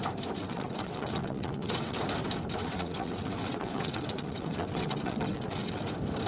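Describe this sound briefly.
Rain falling steadily, a dense patter of many separate drop hits.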